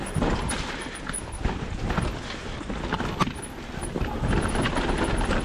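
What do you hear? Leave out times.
Mountain bike descending a rough, rooty trail: continuous wind buffeting on the microphone and tyres rumbling over dirt, with frequent knocks and rattles from the bike hitting roots and bumps.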